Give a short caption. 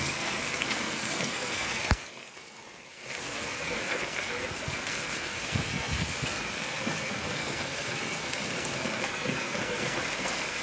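Heavy rain falling steadily onto a flooded courtyard, a continuous even hiss of rain on standing water.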